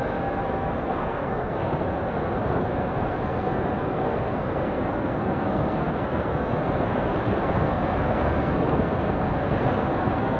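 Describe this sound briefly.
Steady riding noise from a camera on a moving bicycle.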